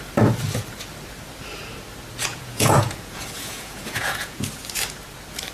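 Objects being handled on a tabletop: two sharp knocks, one about half a second in and a louder one near three seconds, with a few faint rustles and taps between.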